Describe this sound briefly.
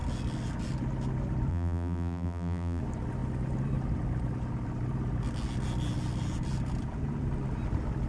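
Boat engine idling steadily with a low hum.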